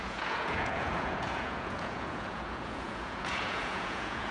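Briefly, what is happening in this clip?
Ice hockey play in an arena.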